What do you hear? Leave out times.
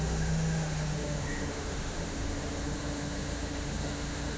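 Forklift running with a steady pitched drone over a low rumble while the forks are raised.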